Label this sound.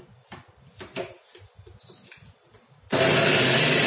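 mixer grinder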